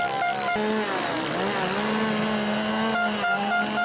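Motocross dirt bike engines revving, their pitch rising and falling. A horn toots in quick repeated pulses at the start and again near the end.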